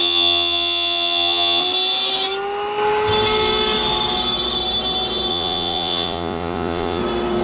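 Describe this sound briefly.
Router spinning in a router table while cutting a wooden bracket.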